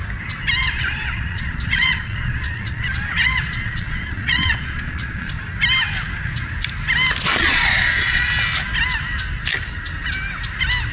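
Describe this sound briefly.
Birds giving short calls over and over, above a steady low rumble.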